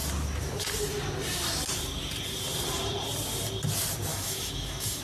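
A sheet of printer paper rubbing and rustling softly against itself and a wooden tabletop as hands smooth and line up its folds, with three short sharp paper clicks about a half, one and a half and three and a half seconds in.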